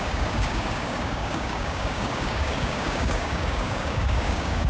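Steady wash of the sea, with wind buffeting the microphone in low rumbles that are strongest near the end.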